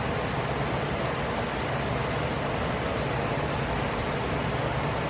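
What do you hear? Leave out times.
Steady machine noise: a constant low hum under an even rushing hiss, with no change in level.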